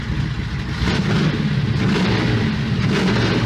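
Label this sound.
car engine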